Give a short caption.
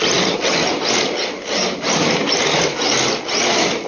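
A small RC drift car's electric motor and gear drivetrain whirring, surging and easing with the throttle, with its tyres sliding and scrubbing on a hardwood floor. The throttle briefly lets off a couple of times.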